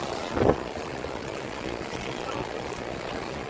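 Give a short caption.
Waves breaking and washing over a rocky reef flat, a steady rushing noise.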